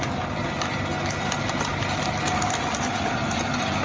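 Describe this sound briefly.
Small flat-die wood pellet mill running steadily while pressing sawdust into pellets: a continuous mechanical hum with a constant light clatter as pellets drop out onto its metal discharge chute.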